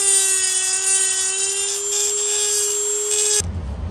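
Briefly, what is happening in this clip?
High-speed rotary tool whining steadily, its bit grinding the corners of a two-stroke bike engine cylinder's intake port, the pitch wavering slightly as it works.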